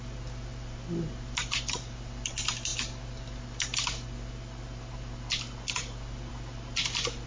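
Computer keyboard keys clicking in short bursts of a few quick presses, about six bursts spaced a second or so apart, over a faint steady low hum.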